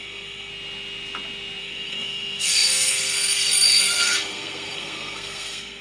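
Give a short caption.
Double mitre saw running with a steady hum.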